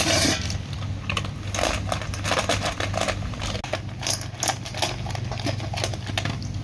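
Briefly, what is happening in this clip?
A dog eating dry kibble from a stainless steel bowl: a steady stream of crunching and chewing, with pieces clicking and rattling against the metal.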